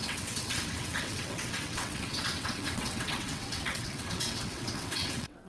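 Food sizzling in a frying pan on a gas stove: a steady hiss with many small crackles and pops. It stops abruptly near the end.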